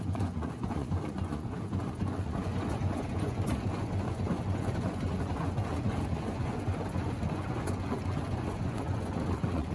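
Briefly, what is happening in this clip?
Stone jaw crusher running with a loud, steady heavy drone and a dense rumble.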